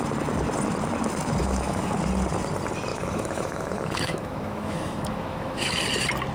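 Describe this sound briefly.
Water bubbling in a glass water pipe as smoke is drawn through it.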